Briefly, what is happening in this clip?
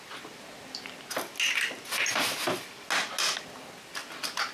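Eggs being cracked and separated by hand: scattered sharp cracks of eggshells.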